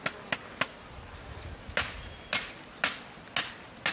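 Chopping strokes of a blade on a green branch: three light taps, then four sharp strikes about half a second apart.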